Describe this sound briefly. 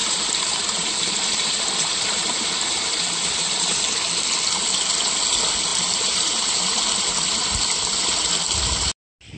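Stream water pouring over a low stone-and-concrete weir spillway, a steady rushing splash at close range.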